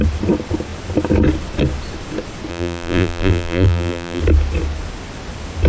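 Wind buffeting the action-camera microphone in uneven low rumbling gusts, with irregular light knocks and taps.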